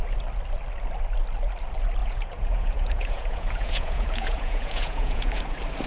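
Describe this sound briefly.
Fast-running water of a narrow moorland leat, a steady rushing, with wind rumbling on the microphone.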